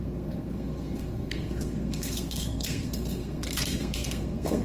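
Wrapper of a small chocolate crinkling in irregular crackles as it is unwrapped by hand, loudest near the end.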